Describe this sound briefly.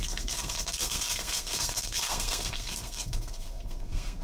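Trading cards being handled and flipped through by hand: a run of quick light clicks and rustles.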